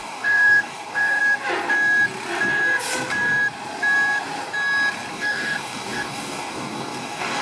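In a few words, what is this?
garbage truck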